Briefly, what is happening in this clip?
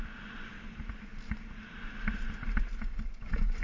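Mountain bike descending a rough dirt singletrack: a continuous low rumble of the tyres on dirt and rushing air, with frequent sharp knocks and rattles from the bike as it rides over roots and rocks.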